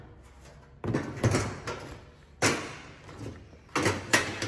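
Caster wheels being set down one after another onto the Weber Spirit grill's metal base panel: about five sharp knocks, each dying away quickly.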